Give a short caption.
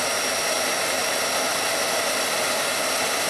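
Shop vac dust extractor running steadily.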